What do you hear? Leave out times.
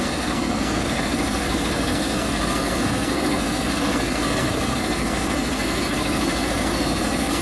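An old tractor's engine running steadily as it drives a band sawmill, with a few short knocks from logs being handled.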